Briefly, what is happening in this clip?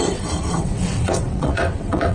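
Square steel tube clinking and scraping against a steel machine vice as it is shifted by hand, over a steady low hum.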